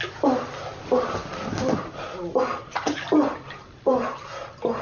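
Water sloshing and splashing in an inflatable birth pool as a person climbs in, in a series of short, irregular splashes.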